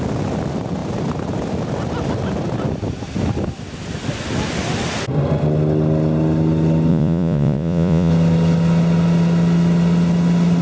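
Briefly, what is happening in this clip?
Tow boat engine running at speed over rushing wake water, with wind buffeting the microphone.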